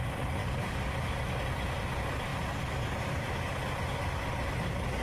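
Diesel engine of a semi-truck idling close by, a steady low rumble under a constant hiss.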